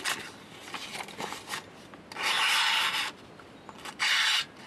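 Fixed-blade knife slicing into a sheet of paper in three separate strokes, each a short hiss, the middle one the longest. The edge has had only a few passes on a coarse stone: it cuts, but not cleanly enough yet.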